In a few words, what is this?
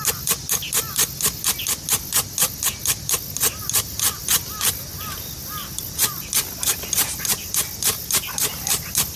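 ferro rod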